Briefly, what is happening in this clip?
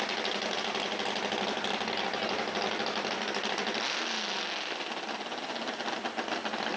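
Loud engine noise from a modified four-wheel-drive pulling truck, running steadily with rapid, even firing pulses.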